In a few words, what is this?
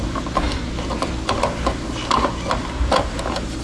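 hand tools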